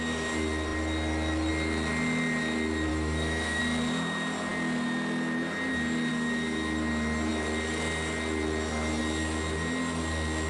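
Sanitaire upright vacuum cleaner with a cloth outer bag running steadily as it is pushed back and forth over carpet. Its motor gives a steady high whine over a low hum that dips briefly twice.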